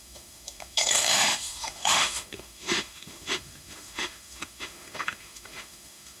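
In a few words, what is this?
meringue cookie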